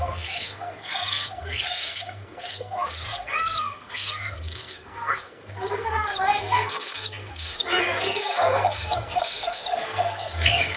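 Parrot nestling giving repeated short, raspy begging calls while held in the hand, over a steady fast ticking like a cricket.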